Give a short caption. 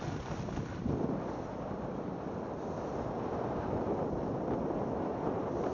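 Wind rushing over the helmet camera's microphone, mixed with the rumble of the ALS Supersport luge's runners on packed snow, as the luge slides down a groomed toboggan run at about 30 to 40 km/h. Steady throughout.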